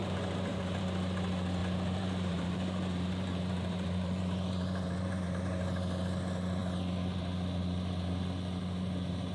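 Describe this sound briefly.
Kubota DC-70 combine harvester's diesel engine running steadily while harvesting rice, a constant low hum.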